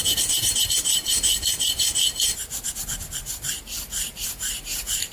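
Steel hex key being rubbed back and forth against a hand file in quick short strokes, about five a second: metal scraping on hardened steel to grind a flat for a hardness measurement. About halfway through the strokes turn quieter and higher, and the sound cuts off suddenly near the end.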